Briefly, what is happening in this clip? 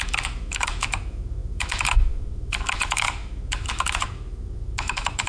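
Typing on a computer keyboard: irregular runs of quick key clicks broken by short pauses, with a few heavier thuds among them.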